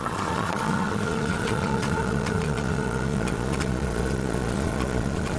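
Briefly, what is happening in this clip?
Cessna 172's piston engine and propeller running steadily, heard from inside the cockpit as the plane rolls along the runway.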